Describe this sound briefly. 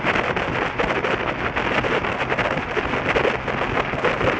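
Wind rushing and buffeting over the microphone of a vehicle moving at road speed, with a steady low engine hum underneath.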